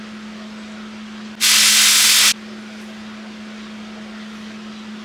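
MIG welder laying a short tack weld on steel tubing: about one second of loud, even arc hiss, over a steady low hum.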